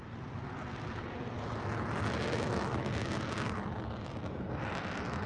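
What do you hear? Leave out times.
Boeing F-15QA twin-engine fighter jet, with General Electric F110 turbofans, flying display passes.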